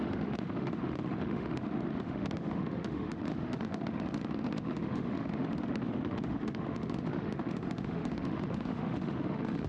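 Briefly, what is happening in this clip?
New Year's Eve fireworks display in full barrage: a steady, dense rumble of overlapping bursts with many sharp cracks and pops throughout.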